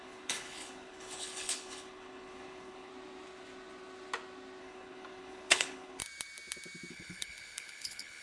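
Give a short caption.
Workshop clatter: repeated sharp clicks and clanks of metal parts and tools being handled at the bench.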